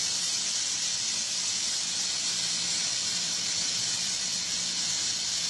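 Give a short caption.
Glassworking bench torch flame hissing steadily and loudly.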